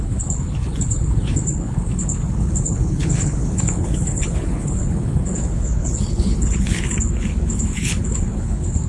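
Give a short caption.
Outdoor field ambience.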